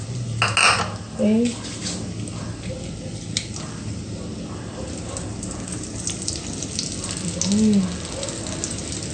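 Breaded Spam fingers deep-frying in oil in a wok, with a light crackle of spattering oil throughout. A single sharp metal clank comes about half a second in, and metal tongs click against the wok as the pieces are turned.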